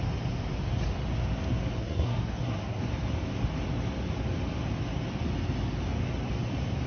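Carrier Weathermaster rooftop package unit running steadily under refrigerant charge: a steady low hum and rush from its compressor and condenser fan, with a faint steady tone above it.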